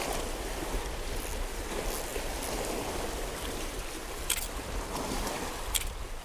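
Wind buffeting the microphone with a steady rumble, over the wash of water on a rocky shore; two sharp clicks sound about four and a half and six seconds in.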